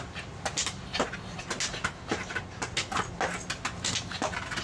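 Forearm crutch tips and a child's shoes tapping and scuffing on a concrete patio as she walks quickly, an irregular run of sharp taps, a few a second.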